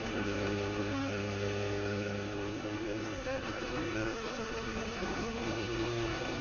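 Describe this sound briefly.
Kawasaki Z900RS inline-four through its full-system exhaust, heard from the rider's seat while cruising. The engine note holds steady.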